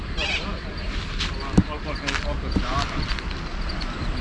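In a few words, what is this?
bird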